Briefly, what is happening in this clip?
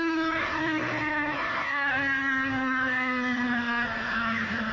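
Recording of the variable-pitch steam whistle of the tug Sea Lion, the whistle that could play tunes: one long tone with many overtones, sliding steadily down in pitch by more than an octave over a hiss.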